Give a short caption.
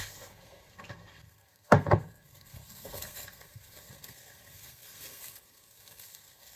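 A metal baking tray lined with parchment paper set down on a countertop with a knock, the paper rustling.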